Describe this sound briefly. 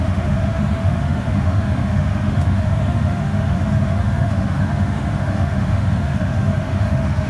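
A steady low hum, like a motor running, holding an even level throughout with a faint steady tone above it.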